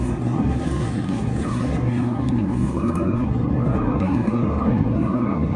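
Birds calling over and over in short arching cries, above a steady low rush of noise.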